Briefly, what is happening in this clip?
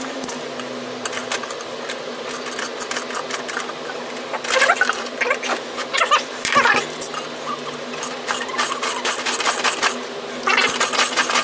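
Metal tools clinking, rattling and scraping against a gearbox casing as an internal bearing puller is fitted and worked.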